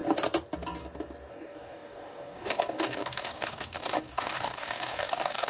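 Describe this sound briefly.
Twin-shaft shredder running and breaking up a rigid plastic food container.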